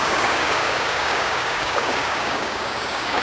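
Steady rushing outdoor noise of lake waves and wind at the shore, with no voices.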